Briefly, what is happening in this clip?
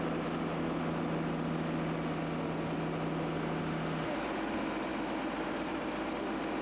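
Coaling of a standing BR Standard 4 tank steam locomotive from a crane lorry: a steady wash of steam and engine noise.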